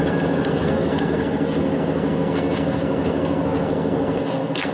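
Steady drone of a large fishing trawler's diesel engine running at the quayside, with a few light clicks and knocks over it.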